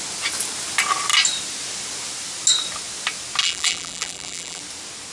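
Several short, sharp metallic clinks and clicks, some with a brief ring, as a torque wrench and socket are pulled on a main bearing cap bolt of an engine block.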